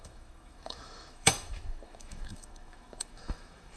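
A table knife scraping soft butter into a glass mixing bowl: faint scattered clicks and taps, with one sharper clink about one and a half seconds in.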